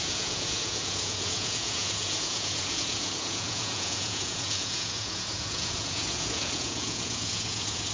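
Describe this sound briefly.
Several GE AC4400CW diesel-electric locomotives working under load as they haul a loaded coal train past.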